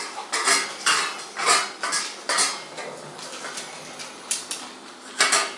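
Dogs eating from their food bowls: a metal bowl clinks and rattles in short, irregular clatters as they eat.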